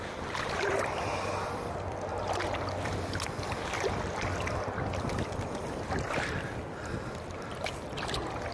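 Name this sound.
kayak paddle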